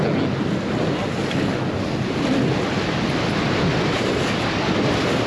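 Small open boat underway on choppy sea: steady wind buffeting the microphone over the hum of its motor and water rushing against the hull.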